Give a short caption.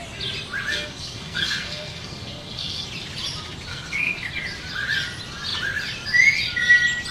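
Songbirds chirping and twittering continuously, many short calls and trills overlapping, as in an outdoor dawn-chorus ambience.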